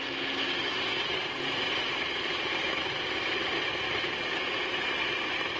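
NutriBullet 1200 Series blender motor running steadily and loudly, its blade puréeing a full jar of garden vegetables and vegetable stock into soup.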